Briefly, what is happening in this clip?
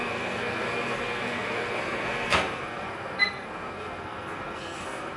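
Over-the-range microwave oven humming.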